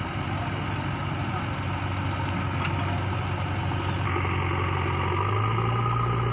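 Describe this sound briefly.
Diesel engines of a JCB 3DX backhoe loader and a combine harvester running steadily. The engine note rises and falls a few times as the machines work the harvester out of the mud.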